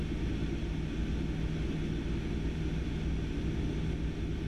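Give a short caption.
Single-engine light aircraft's engine and propeller droning steadily in flight, heard from inside the cockpit, with a strong low hum and no change in pitch.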